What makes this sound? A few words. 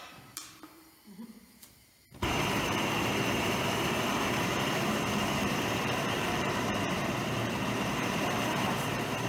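gas torch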